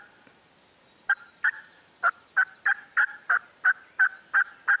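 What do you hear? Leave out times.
Turkey yelps: three sharp yelps, a short pause.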